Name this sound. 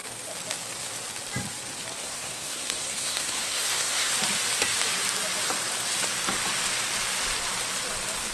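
frying food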